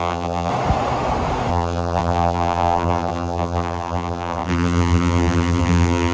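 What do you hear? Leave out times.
A train running on the rails, a steady rushing rumble.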